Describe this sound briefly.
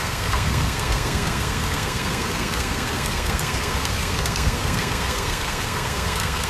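Steady rain falling, an even hiss of many drops on surfaces.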